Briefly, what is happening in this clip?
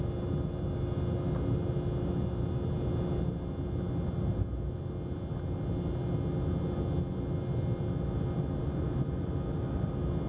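Inside the cabin of an Embraer 190 in flight, its GE CF34 turbofan engines running at steady power: a constant deep rumble with airflow rush and several steady whining tones above it.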